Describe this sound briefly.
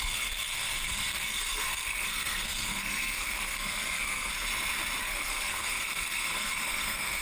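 Steady rush of water spray and wind from a wakeboard being towed across a lake, heard from a helmet-mounted camera. A couple of short knocks stand out.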